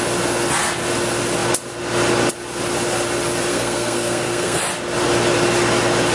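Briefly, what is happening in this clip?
Steady rush of air from a portable paint booth's ventilation and a spray gun's air hiss while paint is sprayed, over a low hum, dipping out briefly several times.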